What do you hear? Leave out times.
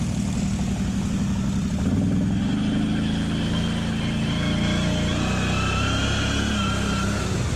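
Can-Am ATV engine revving hard under load while driven through mud.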